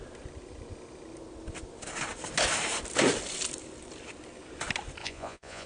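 A sword cutting a target: two sharp hits about two-thirds of a second apart, followed by a few faint clicks.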